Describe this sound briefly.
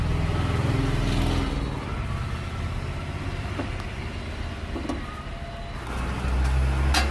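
Screwdriver clicking faintly as it backs screws out of a cassette deck's sheet-metal cover, over a steady low rumble.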